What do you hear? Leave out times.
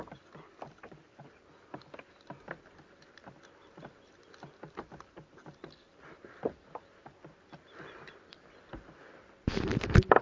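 Small irregular ticks and slaps of water against a kayak hull.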